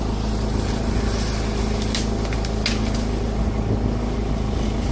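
Vehicle engine idling steadily, heard from inside the car, with a couple of brief clicks around two and three seconds in.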